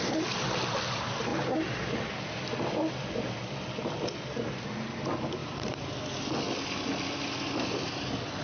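Car driving on a wet road in heavy rain: a steady hiss of rain and wet tyres, with a few sharp taps.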